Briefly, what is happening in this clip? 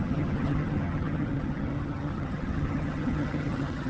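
Truck driving along a gravel road: a steady low engine drone and rumble of tyres.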